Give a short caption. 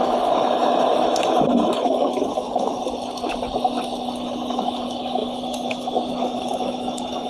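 Underwater ambience heard through a submerged camera.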